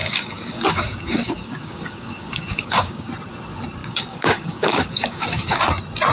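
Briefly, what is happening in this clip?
A cardboard parcel being opened by hand: scattered knocks and taps as the box is handled.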